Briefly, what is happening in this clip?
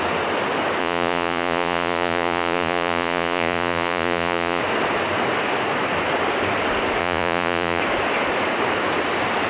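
Steady rush of flowing river water, an even hiss that holds unchanged throughout.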